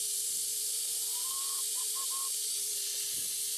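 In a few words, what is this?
steam locomotive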